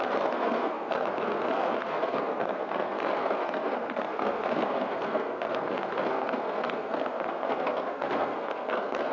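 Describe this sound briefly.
Fireworks fired from the sides of a skyscraper.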